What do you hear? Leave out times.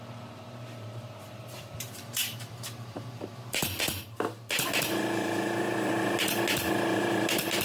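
Woodshop power tools at work.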